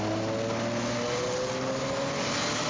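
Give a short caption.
Ferrari 812 Superfast's V12 accelerating hard.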